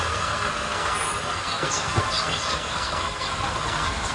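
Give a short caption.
Renault Scénic minivan rolling slowly up a dirt driveway with its engine running at low speed, the rumble easing as it comes to a stop.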